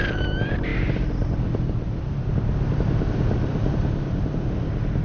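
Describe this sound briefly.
Paramotor engine and propeller running in flight.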